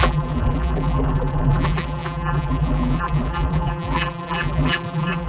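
Scattered computer keyboard keystrokes: a few sharp clicks, sparse at first and coming more often after about two seconds, over a low steady hum.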